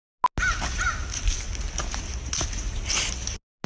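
Outdoor ambience picked up by a phone microphone, with low wind rumble on the mic, after a short beep about half a second in. A bird calls twice just after the beep, and a few knocks come later.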